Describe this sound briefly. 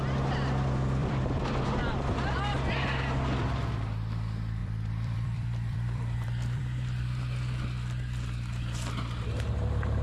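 A low, steady engine drone from a vehicle, its pitch shifting up and down a few times. Faint voices sound early on and scattered sharp clicks and knocks come later.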